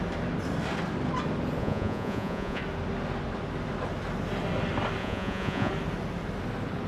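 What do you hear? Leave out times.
Backhoe loader's diesel engine running steadily while it digs a trench, with a humming tone that changes pitch now and then and a few sharp knocks.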